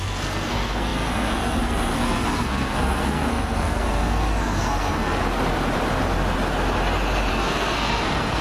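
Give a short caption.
London double-decker buses, a New Routemaster passing close and a Volvo B9TL Gemini 2 pulling away, with a steady low engine rumble over road noise.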